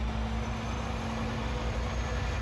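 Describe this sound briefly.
Arriva Alstom Coradia LINT diesel multiple unit moving through the station.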